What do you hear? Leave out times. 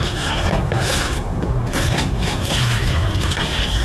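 Sheets of 12x12 scrapbook paper and their clear plastic sleeve being handled, giving papery rustles and crinkles.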